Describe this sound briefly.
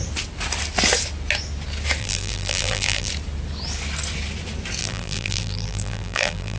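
Light clicks and rustles as seasoning bottles and containers are handled and shaken over a metal bowl of fish.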